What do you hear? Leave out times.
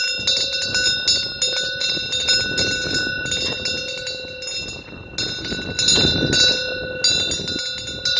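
Metal temple wind bell (pungyeong) with a fish-shaped wind vane, its clapper striking again and again as the wind swings it, the bell ringing on without a break.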